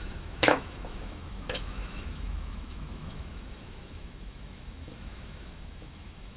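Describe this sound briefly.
Scissors snipping crochet yarn to fasten off.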